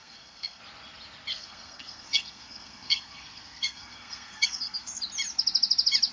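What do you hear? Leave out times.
Dawn chorus of songbirds.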